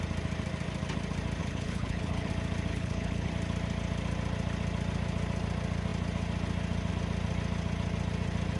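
JCB machine's diesel engine idling steadily, with a fast, even pulse.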